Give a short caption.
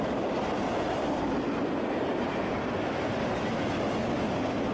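Union Pacific double-stack intermodal freight train rolling past.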